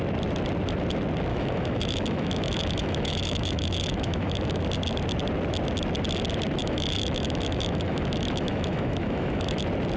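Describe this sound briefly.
Steady road and wind noise from a camera riding on a moving vehicle, with a constant low hum underneath.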